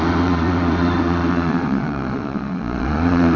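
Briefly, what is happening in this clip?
Radio-controlled toy bulldozer running, with a steady engine-like rumble and a tone that rises and falls as it drives off, pushes gravel and stops. There are a few sharp clicks along the way.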